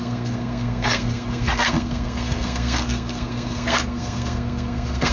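Zipper on a small nylon tactical pouch being worked by hand in several short pulls, about five quick zips over a few seconds.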